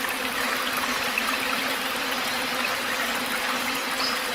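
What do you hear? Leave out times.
Steady outdoor background hiss.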